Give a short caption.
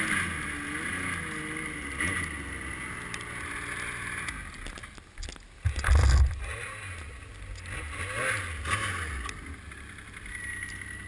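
Snowmobile engine running beneath the rider, its pitch rising and falling with the throttle.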